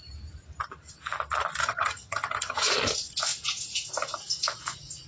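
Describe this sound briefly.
Fingers pressing damp star composition paste through a wire-mesh screen to granulate it, making an irregular run of small scratchy clicks and rustles from the mesh and the plastic sheet beneath.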